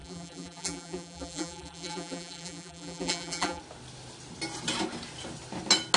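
Scattered light clicks, taps and scrapes of hands pressing and shaping dough on a floured wooden rolling board, a few sharper ones about three seconds in and again near the end, over a faint steady hum.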